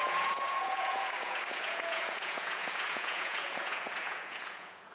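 Audience applauding in a recital hall as the performer comes on stage, the clapping dying away over the last second or so as he sits at the piano.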